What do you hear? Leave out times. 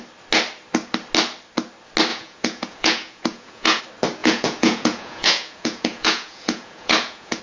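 A rhythmic beat made by hand.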